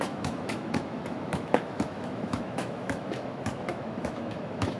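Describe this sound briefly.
A soccer ball being juggled, kicked up again and again with the foot.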